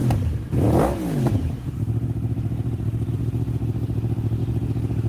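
Yamaha R1 crossplane inline-four through an Akrapovič exhaust, blipped so the revs rise and fall, then settling into a steady idle about two seconds in.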